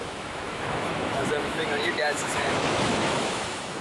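Wind rushing over the microphone, swelling to a gust about three seconds in, with faint distant voices underneath.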